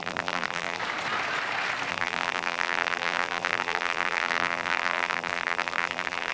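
Audience applauding steadily after a joke, a dense, even patter of many hands clapping.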